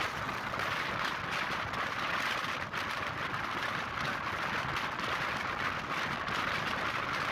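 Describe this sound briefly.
Steady rushing noise of a passenger train running at speed, wheels on rails and wind, heard from an open window of the coach.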